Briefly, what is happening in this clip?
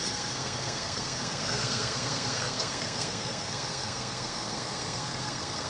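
Large farm tractors' diesel engines running steadily, with no revving or change in pitch.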